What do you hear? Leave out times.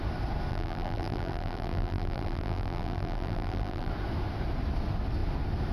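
Steady running noise inside a Kintetsu electric train car at speed: wheels rumbling on the rails, with a faint steady whine over it.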